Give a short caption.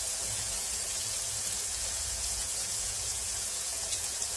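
Chopped onions, tomatoes and green chillies sizzling in hot oil in an iron kadai: a steady frying hiss with a few small crackles.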